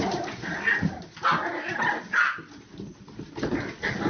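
Cavapoo and Cavalier King Charles Spaniel puppies yipping and barking a few times in play, the loudest bark about halfway through.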